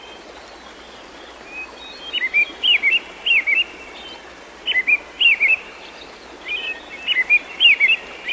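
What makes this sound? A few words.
bird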